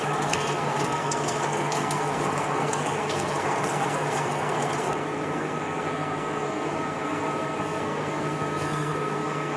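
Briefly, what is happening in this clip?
Spiral bevel gear cutting machine running as its cutter generates the teeth of a spiral pinion under a flood of cutting oil: a steady machine hum with the hiss and splash of the oil and fine ticking of the cut.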